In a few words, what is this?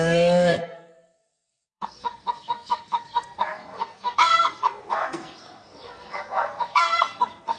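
cat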